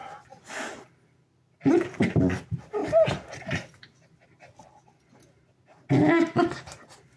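Two huskies play-fighting, growling and yapping at each other in two short bouts, the first about two seconds in and the second near the end.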